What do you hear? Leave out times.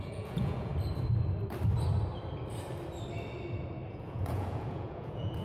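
Badminton doubles rally on an indoor court.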